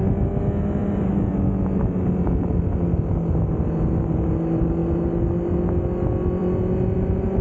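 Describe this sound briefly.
Honda CBR1000RR's inline-four engine running at speed on the road, its pitch rising and falling as the throttle opens and closes, with a steady rush of wind on the bike-mounted microphone.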